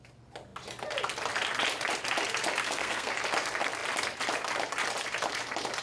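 An audience of schoolchildren applauding, the clapping starting about half a second in and dense and steady until it dies down near the end.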